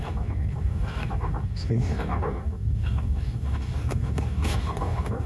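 A black retriever panting softly at close range. About two seconds in there is one short low vocal sound.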